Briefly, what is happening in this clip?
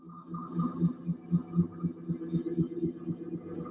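Soundtrack of an art-installation video.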